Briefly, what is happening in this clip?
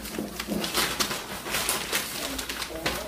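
Puppies whimpering.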